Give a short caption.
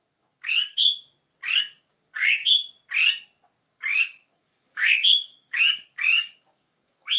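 Oriental magpie-robin (kacer) singing.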